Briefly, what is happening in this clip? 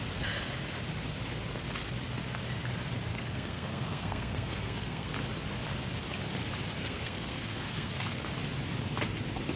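Steady, even hiss of outdoor ambient noise, with a few faint clicks scattered through it.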